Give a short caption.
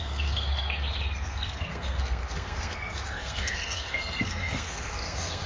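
Outdoor garden ambience: small birds chirping and calling throughout.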